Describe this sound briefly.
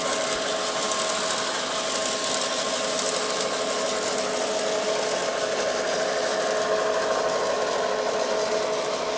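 Garden-scale LGB model freight train running on its track: a steady mechanical whine from the locomotive's motor and gears, with the even rolling of many wheels on the rails.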